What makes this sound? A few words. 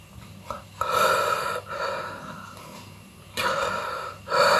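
breathing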